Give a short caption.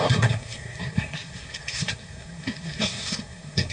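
Kitchen handling sounds: a frying pan and utensils clattering, with sharp knocks and scrapes.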